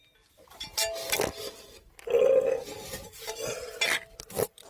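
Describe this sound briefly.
Irregular metallic clinks and knocks of hand tools and mower blade parts being handled while a new blade is fitted, with patches of rattling handling noise between quiet gaps.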